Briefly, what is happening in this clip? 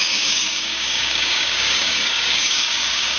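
Worx benchtop table saw running, its blade ripping through a hardwood board fed by a push stick. The sound is a steady, loud saw noise whose low note bends up and down as the blade takes the wood.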